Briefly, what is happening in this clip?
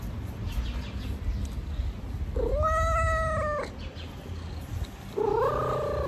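Black cat purring steadily, with two drawn-out meows.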